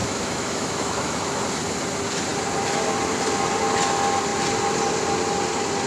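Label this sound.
crane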